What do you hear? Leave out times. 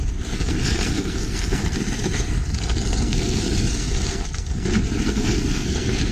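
Wind rushing and buffeting over a GoPro Hero5 Black's microphone at 20 to 50 mph downhill on snow, a steady loud rush with a deep rumble and irregular gusty surges, mixed with the hiss and scrape of snow beneath the rider.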